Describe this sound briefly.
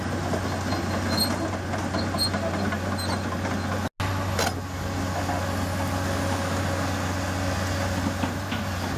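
The Cummins six-cylinder turbo diesel of a 1998 Hyundai Robex 290LC-3 long-reach excavator running steadily with a low drone while the machine moves about.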